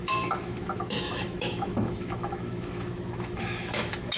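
Kitchen dishes and cutlery clinking and knocking: about half a dozen separate sharp clinks, over a steady low hum.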